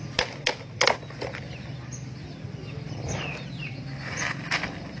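About four sharp clicks in the first second or so, then faint bird chirps over a low steady hum.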